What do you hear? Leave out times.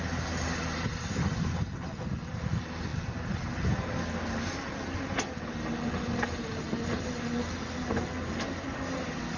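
Caterpillar 320D excavator's six-cylinder diesel engine running steadily while digging.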